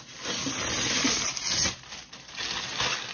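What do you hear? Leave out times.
Packaging being torn off and crumpled by hand.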